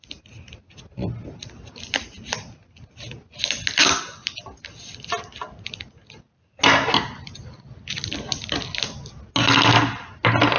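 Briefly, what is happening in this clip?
Clear cello tape being pulled off its roll in several short ripping bursts, with light taps and rustling as it is pressed along a rolled paper tube.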